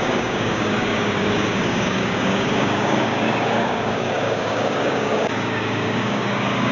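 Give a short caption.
Engines of extreme 4x4 trial buggies revving hard under load on a steep dirt climb, with a steady noisy wash throughout.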